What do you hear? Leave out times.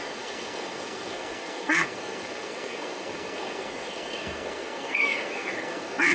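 Canada geese honking.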